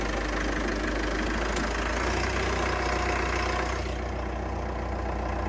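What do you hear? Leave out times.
Mitsubishi Triton's DI-D turbo-diesel engine being started.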